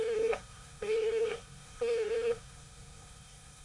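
Telephone busy tone after a recorded voicemail ends, signalling the line has hung up: three steady beeps, each about half a second long and one a second apart.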